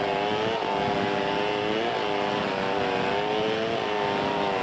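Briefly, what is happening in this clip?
Stihl 070 two-stroke chainsaw running at high revs while cutting through a large log, its pitch wavering up and down throughout as the chain loads and clears in the wood.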